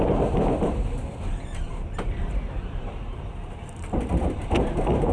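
Passenger train running, heard from inside the carriage: a steady low rumble of the running gear, with rattling that swells near the start and again from about four seconds in, and a few sharp clicks.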